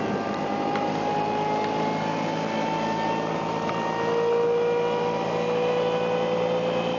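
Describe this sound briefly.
Bark mulch blower running, its fan whine rising slowly in pitch.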